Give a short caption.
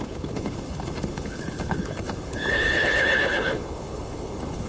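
Horse hooves clopping in an irregular run of strikes.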